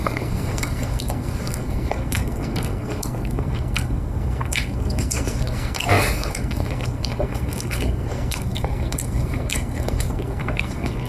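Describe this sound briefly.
Close-miked chewing of soft, sticky half-moon rice cakes (bandal-tteok) with a sweet red-bean filling: wet mouth clicks and smacks scattered throughout, over a faint steady low hum.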